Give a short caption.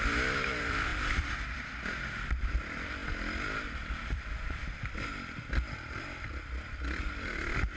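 Honda CRF450 motocross bike's single-cylinder four-stroke engine being ridden hard, revving up and backing off again and again through the track's sections, heard from a camera mounted on the rider. A constant low rumble of wind runs underneath, with occasional sharp knocks from the bike.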